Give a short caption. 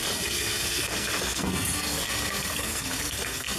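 Raw pork-fat cubes tipped into hot oil in an aluminium pressure cooker, the oil sizzling steadily as they go in, with a few sharp knocks as pieces drop against the pot.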